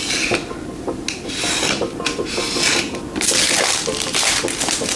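A utility knife scraping through the plastic shrink-wrap on a smartphone box, then the film being peeled and torn off the box, louder from a little past halfway.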